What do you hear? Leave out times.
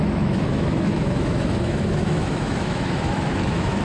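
Go-kart engine running steadily at racing speed, heard from on board the kart.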